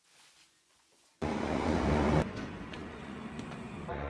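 London Underground tube train running past along the platform. The loud train noise starts suddenly about one and a half seconds in, is loudest for about a second, then carries on steadily a little quieter.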